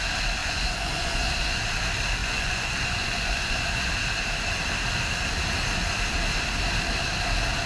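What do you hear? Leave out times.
Sportbike engine running at a steady cruising speed, its note holding an even pitch, mixed with heavy wind rush on the camera microphone.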